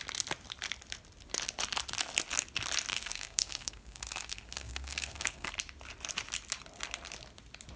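Thin clear plastic bag crinkling and crackling in a child's hands as he works at it, in quick irregular crackles throughout.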